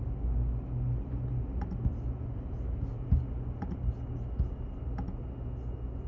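A handful of sharp, scattered clicks of a computer mouse and keyboard, starting about one and a half seconds in, over a steady low hum.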